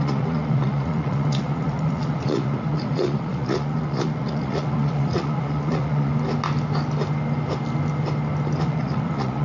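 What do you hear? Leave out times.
Close-up eating sounds of a person eating with her fingers: chewing and wet mouth smacks, with scattered small clicks and taps against a plate. A steady low hum runs underneath.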